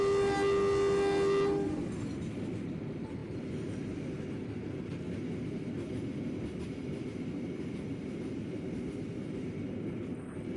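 A KAI diesel locomotive's horn sounds a loud, steady chord that stops about one and a half seconds in. A long freight train of hopper wagons then rumbles steadily past on the rails. The sound cuts off suddenly near the end.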